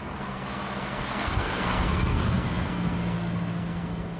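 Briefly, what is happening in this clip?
A car's engine running at low revs as the car drives by, with wind rumble on the microphone.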